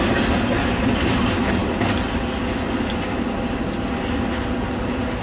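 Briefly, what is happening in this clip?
Reading & Northern freight train's cars rolling past, with wheels clicking over the rail joints.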